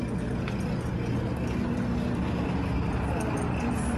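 Steady rumble of city traffic below a high-rise rooftop terrace, an even outdoor noise with no distinct events.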